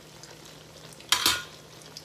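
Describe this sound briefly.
Naan coated in pakora batter frying in shallow oil in a nonstick pan: a faint, steady crackle of small pops over a low hum.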